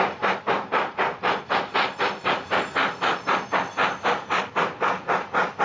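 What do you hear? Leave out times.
Steam locomotive working hard up a steep bank.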